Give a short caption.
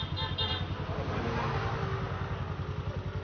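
Motorcycle engine running on the move, a steady low pulsing.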